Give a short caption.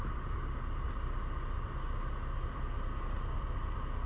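Truck cab noise: a steady low rumble with a constant mid-pitched hum.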